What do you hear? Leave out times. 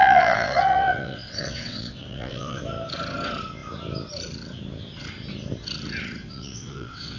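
Domestic cat purring softly as it is stroked, with brief higher-pitched calls over it now and then.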